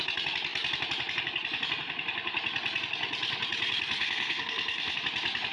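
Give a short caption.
Single-cylinder diesel engine of a two-wheel power tiller running steadily with a rapid, even putter as the tiller works through flooded paddy mud.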